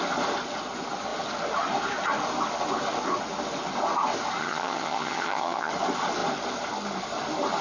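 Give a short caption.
Running water in a pool: a steady gushing rush with small flickering splashes.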